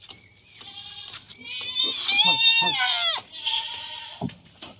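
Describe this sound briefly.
Ganjam goats bleating: about four high, quavering bleats.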